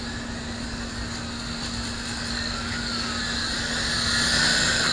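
F2-RC Guardian Alliance quadcopter's small motors and propellers whining steadily in flight. The pitch wavers with the throttle and swells a little louder about four and a half seconds in. A brief sharp click follows just after.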